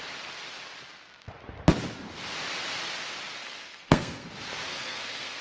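Aerial firework shells bursting: two sharp bangs, about one and a half seconds in and about three and a half seconds in, each followed by a long hissing tail. At the start the hiss left by the previous burst is still dying away.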